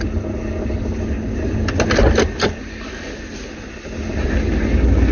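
Low rumble of a running Oldsmobile Cutlass Supreme heard from inside the cabin, with a few knocks a little over one and a half seconds in. The rumble drops away briefly and then swells again near the end.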